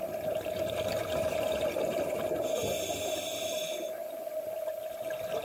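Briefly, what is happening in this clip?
Scuba diver breathing through a regulator underwater.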